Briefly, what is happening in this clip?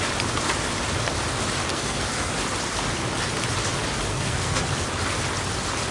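Steady rainfall: an even hiss of rain with scattered individual drop ticks.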